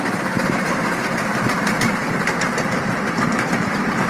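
A 7¼-inch gauge ride-on miniature train running along its track, a steady mechanical running noise with irregular sharp clicks from the wheels on the rails.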